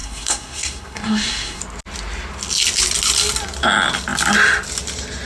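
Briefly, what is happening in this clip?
Special-effects makeup prosthetic being peeled off the skin.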